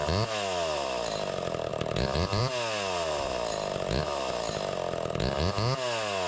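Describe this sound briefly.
Homelite Super XL Automatic two-stroke chainsaw with a new-old-stock muffler, running and revved up and down several times, each rev a rise and fall in pitch.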